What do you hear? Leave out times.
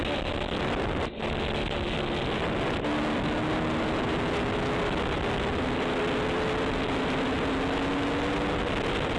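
Dirt bike engine running at road speed, heard under heavy wind roar on a point-of-view camera's microphone.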